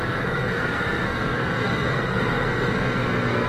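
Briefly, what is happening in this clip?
Sport motorcycle engine running at road speed over a steady rush of wind and road noise, its note rising and falling with the throttle through the bends.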